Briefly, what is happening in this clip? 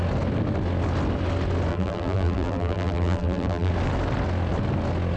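Off-road vehicle engine running steadily at an even speed, with a dense rushing noise over it.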